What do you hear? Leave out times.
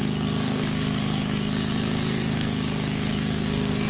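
Engine-driven water pump draining a pond, its engine running loud and steady at a constant speed.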